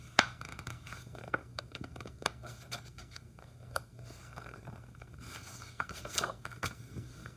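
Pages of a picture book being handled and turned: faint paper rustling with small ticks, a sharper tap about half a second in, and a longer rustle near the end as the page turns over.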